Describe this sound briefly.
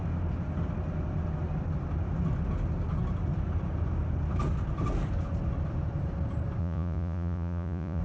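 Bus engine and road noise heard from inside the passenger cabin while driving.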